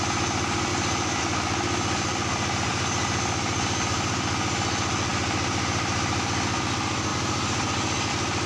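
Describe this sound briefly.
Horizontal single-cylinder diesel engine of a mortar plastering machine running steadily, belt-driving the pump.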